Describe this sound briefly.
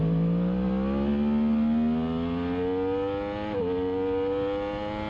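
2015 Yamaha R1M's crossplane inline-four at full race pace.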